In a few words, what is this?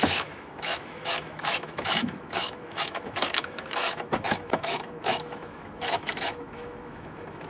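ratchet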